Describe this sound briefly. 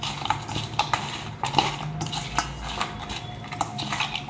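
Hands mixing pieces of kawai fish (climbing perch) with salt and spice in a stainless steel bowl, making irregular clinks, knocks and scrapes against the metal.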